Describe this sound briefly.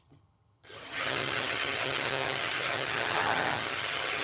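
Handheld jigsaw running and cutting a curved radius through two boards taped together.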